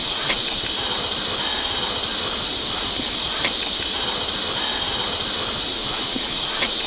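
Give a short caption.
A steady chorus of insects, a dense, even high-pitched drone that holds at one level, with a few faint ticks.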